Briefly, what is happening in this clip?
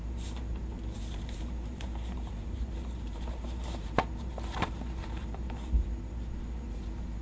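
Sheets of paper rustling and being shuffled by hand, with a few sharper crinkles and snaps.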